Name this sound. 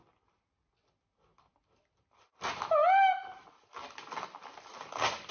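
wrapping paper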